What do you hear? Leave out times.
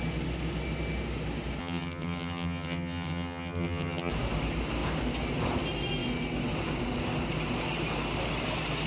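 Wheel loader's diesel engine running steadily as it works the quarry floor, with a few short knocks.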